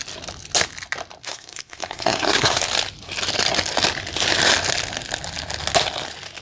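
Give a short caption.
Clear plastic shrink wrap being torn open and peeled off a DVD case, crinkling, with a few sharp snaps of the plastic.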